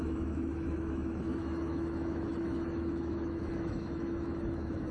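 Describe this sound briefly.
Road traffic passing close by.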